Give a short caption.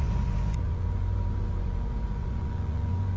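A narrowboat's engine running steadily while the boat is under way: an even, low rumble.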